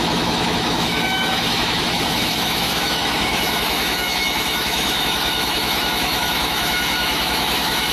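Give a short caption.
Large 36-inch sawmill band saw running with a steady mechanical drone as it rips mindi wood into boards.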